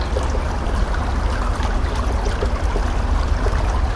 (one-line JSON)
{"title": "Strzeszynskie Lake, Poznan outskirts - brook + woodpecker", "date": "2012-12-16 11:40:00", "description": "a brook on one side, a woodpecker on the other. some forest ambience.", "latitude": "52.47", "longitude": "16.82", "altitude": "88", "timezone": "Europe/Warsaw"}